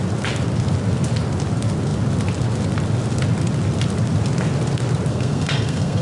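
Forest fire burning through dry leaf litter and fallen logs: a steady low rush of flame with scattered crackles and sharp pops. The loudest pop comes about five and a half seconds in and another near the end.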